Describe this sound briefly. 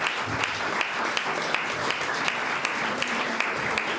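Audience applauding: dense, even clapping that holds at a steady level.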